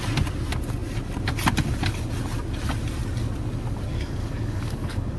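Oasis XP touchless in-bay car wash heard from inside the car: water spraying and drops tapping on the body and glass over a steady low rumble.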